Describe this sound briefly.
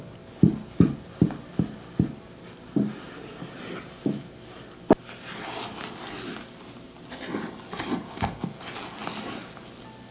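Silicone spatula folding almond flour and sugar into meringue in a glass bowl for macaron batter: soft, repeated thuds and scrapes against the glass.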